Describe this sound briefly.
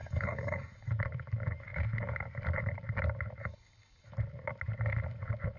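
Muffled rumble and rustle of walking with an action camera in its housing on a paintball marker: footsteps on a dirt trail and gear jostling, swelling and fading with each stride. A few sharp clicks come through.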